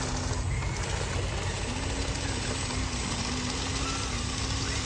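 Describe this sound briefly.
Radio-controlled model tractor and bulldozer running as they push dirt: a steady mechanical drone with a low hum.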